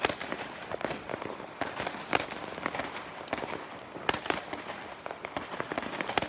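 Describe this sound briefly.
Fireworks and firecrackers going off all around: many sharp bangs over a dense, continuous crackle.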